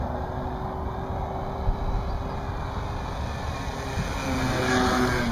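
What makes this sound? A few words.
RC plane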